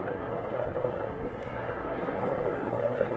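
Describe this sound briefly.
BNSF diesel-electric locomotives leading a freight train, running with a steady engine drone and a low hum.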